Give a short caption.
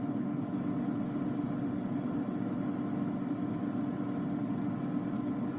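Refrigerator running: a steady low hum that does not change.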